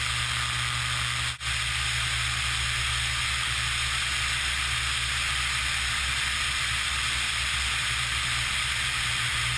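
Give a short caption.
Beechcraft Bonanza/Debonair piston engine and propeller running steadily in flight, with heavy wind rush over the wing-mounted camera.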